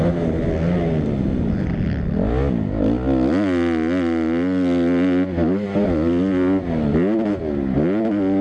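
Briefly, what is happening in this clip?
Motocross dirt bike engine heard close up from on the bike, revving up and falling back again and again as the throttle is opened and closed around the track.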